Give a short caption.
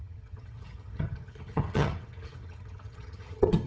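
Wooden spatula stirring and scraping through broth in an aluminium wok.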